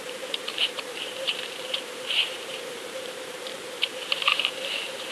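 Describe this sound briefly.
Underwater sound from a GoFish Cam fishing camera on the sandy surf bottom: a steady hum with scattered crackling clicks.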